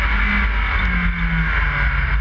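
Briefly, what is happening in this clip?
BMW 318is rally car's four-cylinder engine driven hard along a rally stage.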